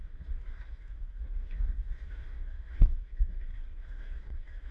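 Shallow seawater sloshing and splashing around wading legs, over a steady low rumble, with a few knocks, the loudest about three seconds in.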